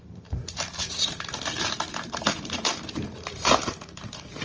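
Foil wrapper of a baseball card pack being torn open and crinkled by hand: a dense run of crackling and tearing that starts about half a second in and is loudest near the end.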